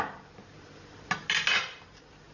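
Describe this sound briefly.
Chef's knife slicing a zucchini into rounds on a wooden cutting board.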